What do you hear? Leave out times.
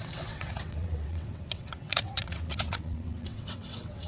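Dry coco peat being crumbled by hand and pressed into thin plastic cups: scattered rustling, crunching and crackling.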